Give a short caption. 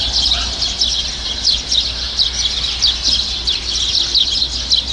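A dense, continuous chorus of small birds chirping rapidly and high, over a low steady hum.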